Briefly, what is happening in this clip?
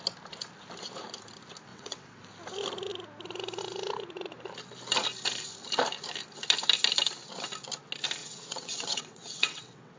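Irregular plastic clicking and rattling from a toddler's ride-on walker toy as its dome and key-shaped handle are worked.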